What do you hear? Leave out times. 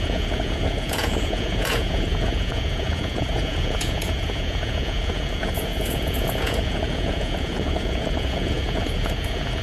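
Steady bubbling boiling sound for a toy cooking pot on a toy stove, even throughout.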